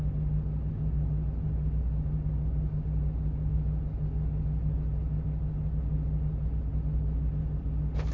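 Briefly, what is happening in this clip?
A 1-ton truck's engine idling steadily, a low even hum heard from inside the cab while the truck waits in traffic.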